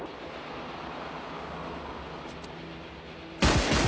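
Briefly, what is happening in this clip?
Gunfire from a Colt Model 654 rifle.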